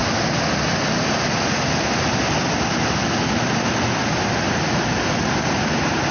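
Water pouring over a small weir (grojokan), a steady, unbroken rush.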